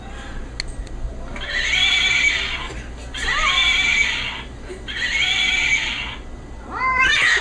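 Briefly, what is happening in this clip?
Domestic cat yowling.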